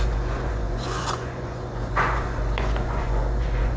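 Chef's knife slicing lengthwise through celery stalks on a plastic cutting board: a few short, crisp cutting strokes.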